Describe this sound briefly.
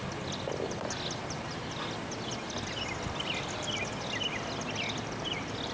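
Small birds chirping outdoors.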